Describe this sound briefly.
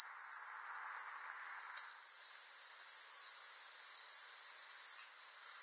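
Outdoor ambience.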